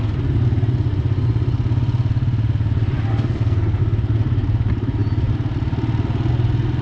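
Motorcycle engine running steadily close by, with general street noise around it.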